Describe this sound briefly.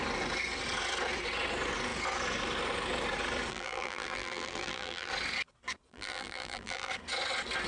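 Excalibur scroll saw with a No. 7 reverse-tooth blade cutting the outline of a poplar block, a loud steady cut.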